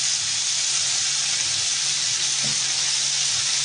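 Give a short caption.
Chicken tenderloins frying in butter in a stainless steel pan, a steady sizzle throughout. A fork scrapes and taps against the pan as the pieces are turned over.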